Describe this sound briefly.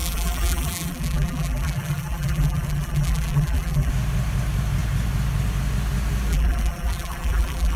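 V8 engine of a rat rod pickup idling steadily, a loud, even low rumble.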